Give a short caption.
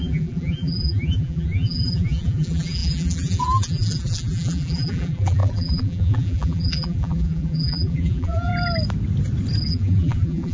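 Outdoor ambience.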